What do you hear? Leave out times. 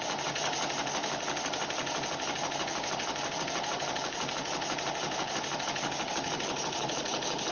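Small model horizontal steam engine running on live steam, a rapid, even chuffing of exhaust beats over a constant hiss. The hiss is steam escaping from leaks around the steam chest, whose cover bolts have lost most of their threads.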